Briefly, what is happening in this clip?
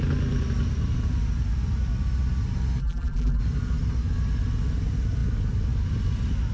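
AC Cobra replica roadster's engine running at low revs, a steady, deep engine note.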